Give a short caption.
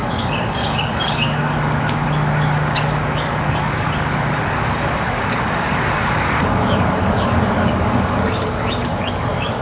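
Wild birds chirping with many short, high notes over a steady background hum.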